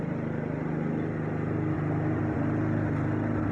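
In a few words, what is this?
lawn mower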